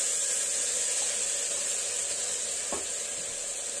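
Chickpea, onion and tomato masala sizzling in hot oil in an open pressure cooker, stirred with a wooden spatula, with a single knock about three seconds in.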